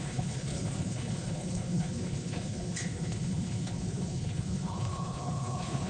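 Food sizzling in hot oil on a teppanyaki griddle, a steady hiss, with a sharp click about three seconds in.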